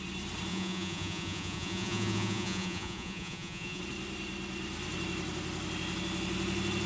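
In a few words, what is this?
truck engine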